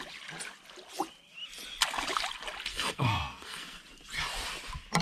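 Water splashing and sloshing at the side of an aluminium canoe as a fish is landed in a net, with a few irregular splashes and knocks against the hull.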